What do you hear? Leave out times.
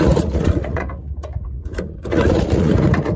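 Small single-cylinder gasoline engine of a wooden fishing boat running, under a steady low rumble.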